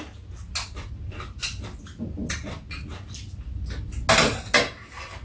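Eating at a table: chopsticks and spoons clicking against bowls and a metal tray, with chewing sounds, and a louder short noisy burst a little past four seconds in.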